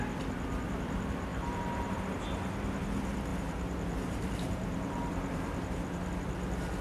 Cianjhen, Kaohsiung - The park at night